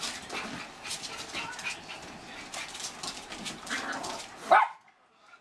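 Puppies play-fighting, with repeated yips and small barks. A loud, high yelp comes about four and a half seconds in, and then the sound cuts off suddenly.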